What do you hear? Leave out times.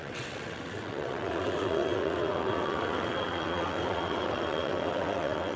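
Amtrak Superliner bilevel passenger cars rolling past as the train pulls out.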